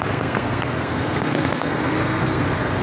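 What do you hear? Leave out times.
Rain on a wet city street: a steady wash with sharp, irregular taps of drops and drips scattered throughout, over the hum of nearby traffic.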